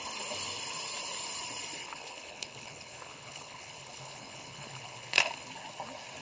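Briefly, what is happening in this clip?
Scuba regulator breathing underwater.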